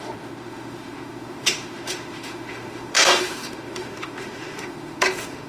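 Cookware being handled: four sharp clanks of a saucepan and a metal ladle, the loudest about three seconds in, over a steady low hum.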